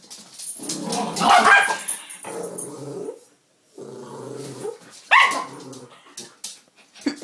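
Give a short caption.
Chihuahua growling low and breaking into several loud snarling barks.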